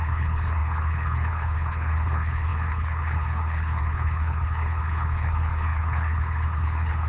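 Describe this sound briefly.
A steady low hum with a band of hiss above it, unchanging throughout.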